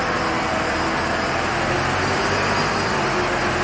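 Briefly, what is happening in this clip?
Unimog U 5000's four-cylinder diesel engine running at low, slowly wavering revs as the truck crawls along. It grows louder.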